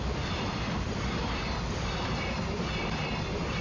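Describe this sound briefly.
Container freight train wagons rolling past close by. After an edit, a level-crossing alarm sounds a steady tone.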